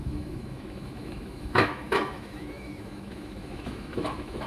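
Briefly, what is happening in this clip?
Alpine coaster sled being hauled uphill along its metal rail track: a steady low hum from the ride, with about six sharp clacks and knocks from the sled and rails at irregular intervals.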